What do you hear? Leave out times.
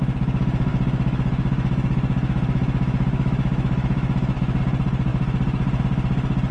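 Woodland Mills HM130MAX band sawmill's engine running steadily.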